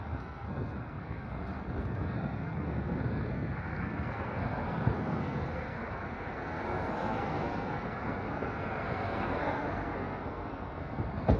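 Wind buffeting a phone's microphone, a steady rushing rumble, over the background noise of a city street.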